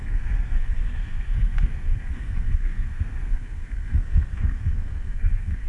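Wind buffeting the microphone of a camera on a bicycle riding down a rough mountain road, a heavy, unsteady rumble, with scattered clicks and rattles from the bike and the road surface.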